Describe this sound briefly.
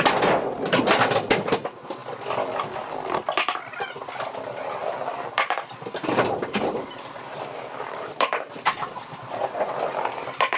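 Large Bridgestone tractor tyres being unloaded by hand from a box trailer: irregular knocks, thuds and clatters as a tyre is rolled and bumped across the trailer's floor and walls, with scuffing and rumbling between the knocks.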